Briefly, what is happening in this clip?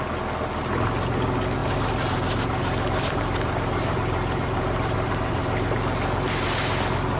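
Engine of an old wooden fishing boat running steadily under way.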